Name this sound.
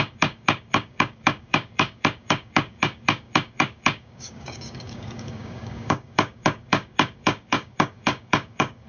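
hammer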